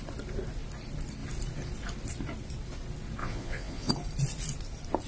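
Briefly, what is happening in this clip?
Dry shells of dried shrimp crackling and snapping in short crisp clicks as they are peeled by hand.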